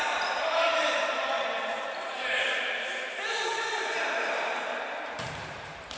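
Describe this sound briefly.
Indoor futsal game: the ball being kicked and bouncing on the hall floor and players calling out, all echoing in a large sports hall.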